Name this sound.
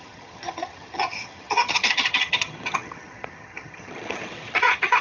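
baby laughter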